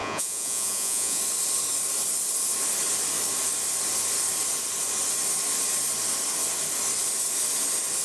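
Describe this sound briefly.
Compressed-air spray gun spraying clear coat over a cabinet door: a steady hiss of air and atomised finish.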